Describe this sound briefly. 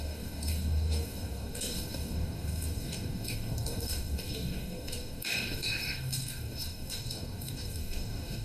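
Spoons and forks clinking and scraping on glass plates as noodles are eaten.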